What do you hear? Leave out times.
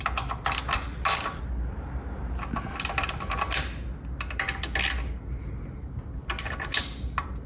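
Hand ratchet fitted with a Torx bit clicking in short quick runs as its handle is swung back and forth, tightening small screws into a metal plate.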